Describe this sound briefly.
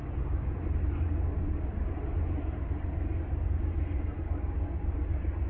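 Standing diesel-hauled passenger train idling: a steady, unchanging low rumble with a constant hum.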